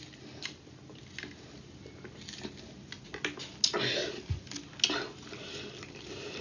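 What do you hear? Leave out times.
Close-miked eating sounds: chewing and swallowing.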